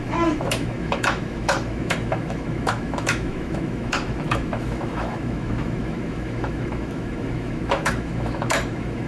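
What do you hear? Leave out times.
Runny sky-blue slime clicking and popping in short irregular snaps as fingers poke and squish it against a tabletop, over a steady low hum.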